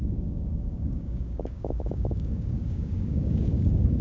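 A low, dense rumbling drone, with a quick run of clicks or crackles about two seconds in.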